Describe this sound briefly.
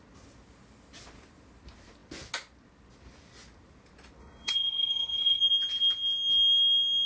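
Rustling and a few knocks of handling.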